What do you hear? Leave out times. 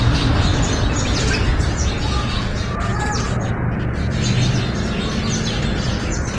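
House sparrows chirping in short, scattered calls over a steady background noise.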